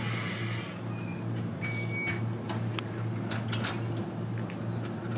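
Nankai 21000-series electric train standing at the platform with a steady, pulsing low hum from its onboard equipment. A hiss cuts off about half a second in, and a few clicks and knocks follow.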